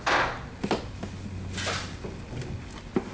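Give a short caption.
Hands pressing a taped-on side molding against a car door panel: a few short rustling scrapes and sharp clicks over a steady low hum.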